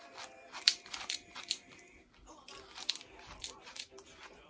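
Hairbrush dragged through conditioned hair, giving faint, irregular scratchy clicks as the bristles pull through the strands.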